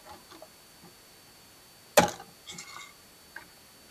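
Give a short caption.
Small scattered clicks and ticks of a screwdriver and wire on a dimmer switch's terminal screws as the wires are fastened.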